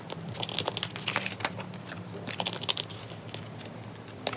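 Plastic photocard binder sleeves crinkling and rustling softly as cards are slid into the pockets and pressed flat by hand, a scatter of small irregular crackles.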